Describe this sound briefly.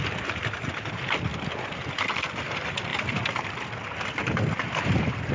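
Irregular sharp knocks and slaps, with gusts of wind rumbling on the microphone.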